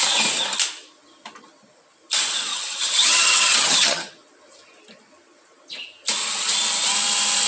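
Cordless drill boring holes through the base of a plastic plant pot. It runs in three bursts of a second or two each with short pauses between, the first stopping about half a second in.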